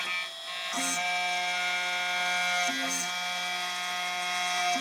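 Homemade CNC mill's 2.2 kW spindle running with a steady, multi-toned machine whine while the mill works the next hole in a steel plate. The lower tones step in pitch about a second in, around three seconds in and near the end, as the machine's moves change.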